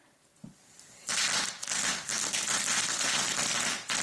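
A firework going off: about a second in, a loud, dense crackling rush breaks out and keeps going for nearly three seconds.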